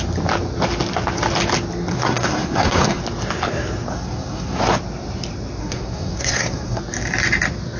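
Crinkly plastic chip bag rustling and crackling as a hand digs chips out of it, then crunching of a chip being bitten near the end.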